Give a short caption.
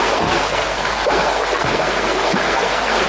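Water sloshing and splashing.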